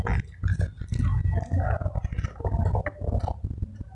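A person chewing a mouthful of rice and vegetable bhaji, close to the microphone, in irregular spurts with small clicks.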